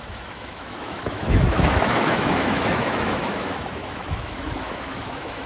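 Sea wave washing in against jetty rocks. It swells about one and a half seconds in and fades slowly over the next few seconds, with wind rumbling on the microphone.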